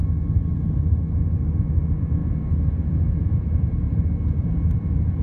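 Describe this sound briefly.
Airbus A319-100 jet engines and airflow heard inside the cabin during the climb-out after takeoff: a steady low rumble with a few faint steady high tones above it.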